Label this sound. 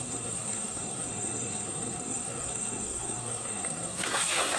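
water splashing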